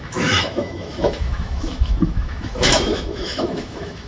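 A weightlifter's forceful breaths during a set of barbell back squats. Two breaths come about two and a half seconds apart, one with each rep.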